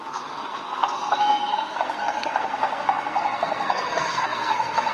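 Class 37 diesel engine sound from a Bachmann Class 37 model locomotive's DCC sound decoder, played through the model's built-in speaker. It grows louder from about a second in as the model approaches.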